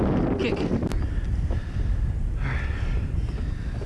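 Wind buffeting the microphone, a steady low rumble, with a sharp click about a second in.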